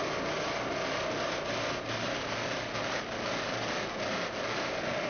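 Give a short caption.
Steel bolts and nuts rattling and skittering on a vibrating surface, driven by a half-speed recording of car tyres crossing bridge expansion joints. The rattle is dense and irregular, over a steady rumbling noise.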